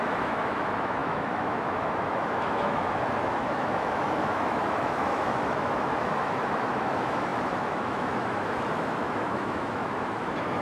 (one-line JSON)
{"title": "대한민국 서울특별시 서초구 우면동 산69-5 - Umyun-dong, Sun-am Bridge", "date": "2019-10-04 22:39:00", "description": "Umyun-dong, Sun-am Bridge\n우면동 선암교 밑", "latitude": "37.46", "longitude": "127.02", "altitude": "39", "timezone": "Asia/Seoul"}